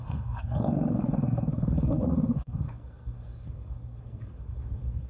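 Shih Tzu growling low for about two seconds, then the sound cuts off suddenly.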